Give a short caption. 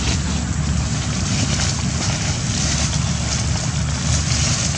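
Steady wind noise on the microphone, a low rumble under an even hiss, with no clear animal calls.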